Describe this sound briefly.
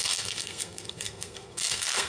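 Trading cards being handled and stacked on a tabletop: a string of short crisp clicks and rustles.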